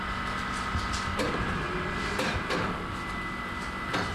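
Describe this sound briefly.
Baumkuchen oven running with a steady mechanical hum. Over it come a few clicks and knocks from a scraper working the batter tray.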